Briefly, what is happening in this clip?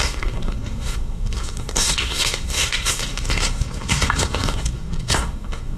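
Paper envelope being torn open by hand: bursts of paper crinkling and tearing.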